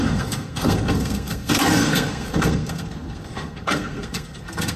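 Scattered metallic knocks and rattles, about five over a few seconds, from a perforated stainless mesh grille insert being pushed and bumped into place in a truck's grille shell.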